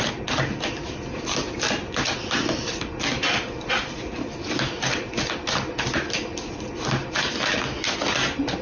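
A deck of tarot cards shuffled hand over hand: an irregular run of crisp card slaps and clicks, two or three a second, that eases off near the end.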